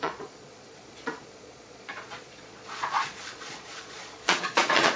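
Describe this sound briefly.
Kitchen items being handled and set down.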